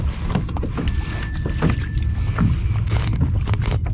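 Water sloshing and slapping against a kayak's hull, with many short splashy clicks over a steady low rumble of wind on the microphone. A thin, steady high tone sounds for about a second and a half, starting about a second in.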